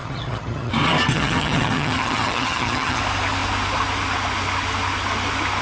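Water rushing through a watermill's sluice as its rusty steel gate is lifted. The rush starts suddenly about a second in and then runs steadily.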